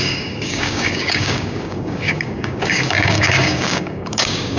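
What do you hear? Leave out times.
Plastic clicks and rattles of an air-conditioner remote being handled with its battery cover off and the batteries in place, with several sharp snaps scattered through, over a steady low hum.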